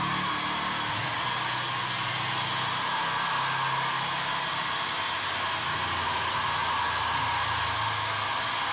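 Hand-held hair dryer blowing loudly and steadily, with a low motor hum underneath; it cuts off suddenly at the end.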